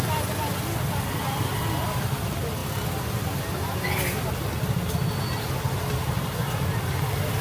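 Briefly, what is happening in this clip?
Busy market street ambience: a steady low rumble of traffic under passersby's voices.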